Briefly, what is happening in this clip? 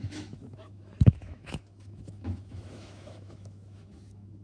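Handling noise of a phone and a picture book being moved about: scattered knocks and bumps.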